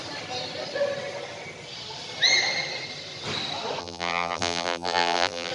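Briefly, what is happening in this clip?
Basketball game in an echoing gym hall.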